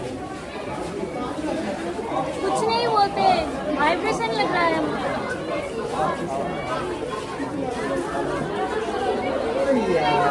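Background chatter of several people talking at once, with nearer voices standing out about three to five seconds in.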